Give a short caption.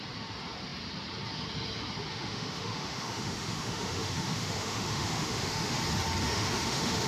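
FS D.345 diesel-electric locomotive hauling a passenger train as it approaches, its engine and rolling noise growing steadily louder, with a steady hum underneath.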